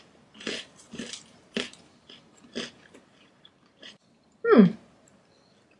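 Crunching and chewing of crispy air-fried waffle-cut potato snacks, in short crisp bites roughly every half second. Near the end comes a single 'mm' that falls in pitch.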